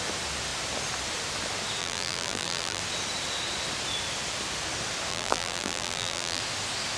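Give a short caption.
Forest ambience.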